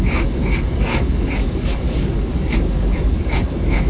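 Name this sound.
pencil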